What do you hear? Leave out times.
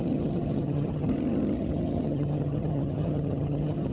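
Motorcycle engine running steadily under way, mixed with the rumble and clatter of tyres on a gravel track.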